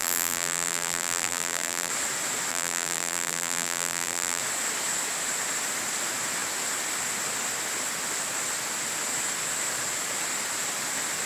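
Steady field ambience: an even hiss with a continuous high, thin insect chorus ringing unchanged throughout.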